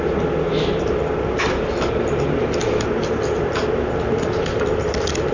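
Computer keyboard keystrokes, scattered clicks a few at a time, with a couple of sharper clicks near the end, over a steady low hum.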